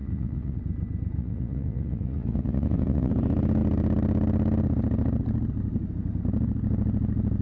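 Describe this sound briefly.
Triumph Scrambler 1200 XC's parallel-twin engine and exhaust running under way, heard from the rider's seat.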